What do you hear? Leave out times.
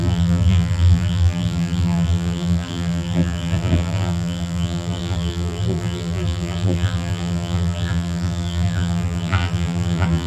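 Outdoor ambience.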